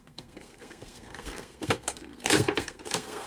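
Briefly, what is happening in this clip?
Hands opening a doll's cardboard box with its plastic window: irregular clicks, taps, rustles and crinkles of card and plastic being pulled apart and handled.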